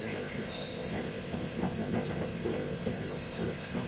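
A steady low hum holding an even pitch, with a faint crackly haze over it.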